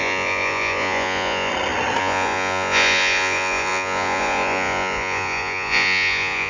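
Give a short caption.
Simulated truck engine sound from a WPL RC sound board played through a small speaker, running continuously and rising and falling in pitch with the throttle. Five brief louder bursts break in.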